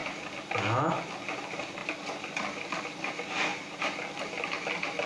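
Wire whisk stirring melted chocolate and butter in a plastic bowl: faint, irregular ticking and scraping of the wires against the bowl.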